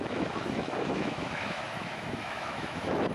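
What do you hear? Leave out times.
Embraer EMB-120 Brasilia twin turboprop's engines and propellers running as it touches down and rolls out along the runway.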